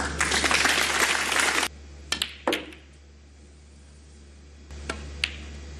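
A short burst of audience applause that cuts off abruptly, followed by a few sharp clicks and then a quiet arena with a steady low hum.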